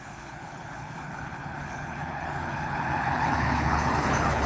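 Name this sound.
truck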